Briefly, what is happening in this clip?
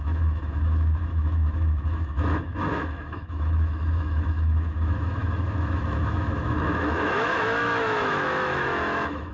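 LSX V8 of a Camaro drag car idling with a deep, steady rumble inside the cabin.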